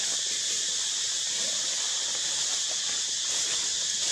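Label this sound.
cicadas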